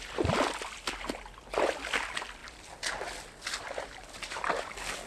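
A hiker's footsteps squelching and splashing through a waterlogged, boggy meadow at a steady walking pace.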